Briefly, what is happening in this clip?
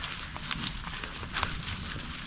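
Bicycle tyres rolling over a trail thick with dry fallen leaves, a continuous crunching crackle of many small ticks.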